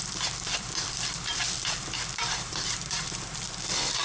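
Sliced wiener sausages sizzling in oil in a non-stick frying pan, with wooden chopsticks clicking irregularly against the pan as they stir. Near the end the pan is shaken on the hob.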